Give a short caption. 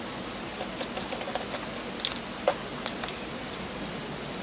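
Faber-Castell India ink brush markers being handled and worked on paper: scattered light clicks and taps.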